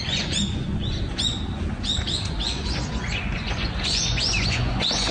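Small birds chirping and singing: a steady run of short, high notes, one after another, over a faint low background of outdoor noise.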